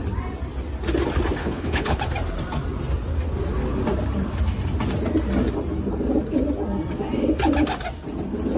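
Domestic pigeons cooing over and over in low, warbling coos, the courting coo of a male pigeon in breeding mood. A few brief clicks or clatters come between the coos.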